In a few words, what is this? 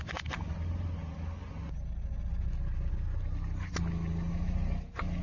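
car tyre crushing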